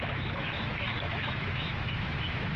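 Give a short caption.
Water splashing and sloshing as a man wades and swims through a river's strong current, with a few louder splashes over the steady rush of the water.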